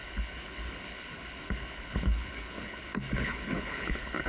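Mountain stream rushing through a narrow rock gorge as a steady wash of whitewater noise. Several sharp knocks and low thumps cut through it, the loudest about three seconds in.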